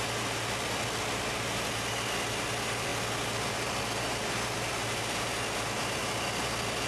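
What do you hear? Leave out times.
Aircraft engines running steadily on final approach to landing: a loud, constant drone with a strong low hum, heard from aboard the plane.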